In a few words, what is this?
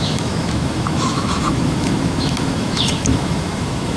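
bird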